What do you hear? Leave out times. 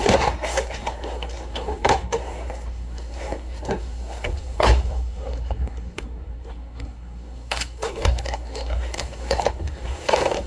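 Scattered clicks and knocks of hard plastic being handled: a toy remote-control pickup's underside and battery compartment, with the battery pack and its small wire connector.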